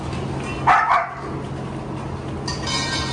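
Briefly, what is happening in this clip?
Dogs barking.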